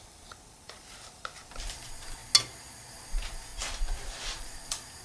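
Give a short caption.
Spatula scraping poppy-seed sponge batter from a glass bowl and spreading it over baking paper in a metal pan: soft scrapes and light knocks.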